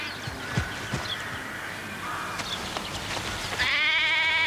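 Sheep bleating on open moorland: one quavering call about a second long, near the end, with the tail of another just at the start.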